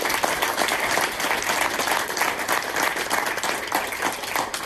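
An audience applauding, many hands clapping densely and steadily.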